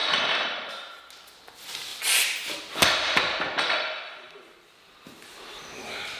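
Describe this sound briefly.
Heavy barbell deadlift reps: strained breaths and grunts of effort, with knocks and clanks as a barbell loaded to 320 kg with bumper plates is pulled and set back down on the floor.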